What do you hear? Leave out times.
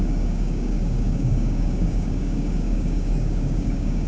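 Car driving along, a steady low rumble of engine and road noise.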